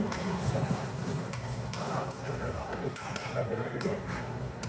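Metal spoon stirring and scraping through chopped tomatoes and peppers in a metal frying pan, with irregular clinks of the spoon on the pan over the sizzle of the simmering sauce.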